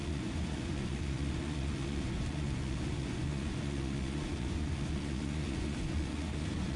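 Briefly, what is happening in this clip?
Steady low cabin rumble of a taxiing Boeing 787-10, its engines at taxi idle, heard from inside the cabin.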